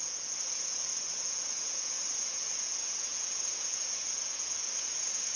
WLD cicadas under a bridge, south Estonia
cicadas and an occasional fish sound under a bridge by the Ahja river